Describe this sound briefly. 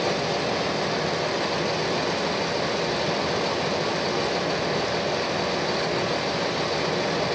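An engine running steadily at one constant speed: an even, unbroken drone with a steady hum, with no change in pitch or level.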